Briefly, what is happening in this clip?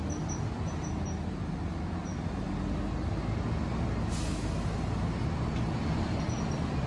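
Interior noise of a 2013 Karsan Avancity S Plus articulated city bus under way: steady engine drone with road and body noise, a noisy ride.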